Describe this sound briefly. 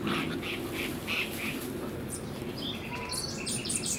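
Labrador puppies scuffling and playing in grass and dry leaves: bursts of rustling and scratching that come and go, with a few short high chirps.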